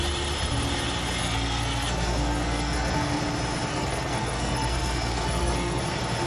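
Fire engine's engine running steadily at a hydrant, a continuous low rumble with a faint steady hum above it.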